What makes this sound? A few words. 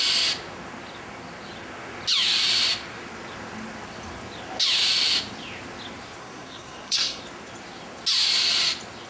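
mockingbird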